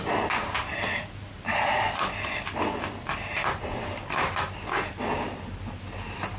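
A person breathing audibly in and out in soft, noisy puffs while holding and moving through yoga poses. Several sharp clicks come in the middle, over a low steady hum.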